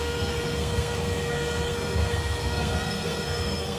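Lavina 21-E electric floor burnisher running while it polishes a concrete floor: a steady high-speed whine holding several fixed pitches.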